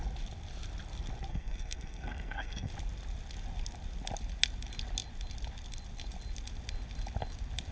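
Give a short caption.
Underwater ambience on a wreck dive: a steady water hiss with scattered sharp clicks and pops.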